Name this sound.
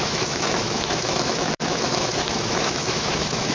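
rain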